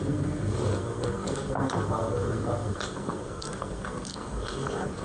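Close-miked chewing and biting of people eating noodles and chicken chilli: soft wet mouth sounds with scattered small clicks and smacks, the loudest about one and a half seconds in.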